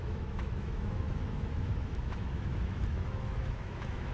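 Wind rushing over the microphone and bicycle tyres rolling on a paved road while riding at speed: a steady low rumble with a few faint ticks.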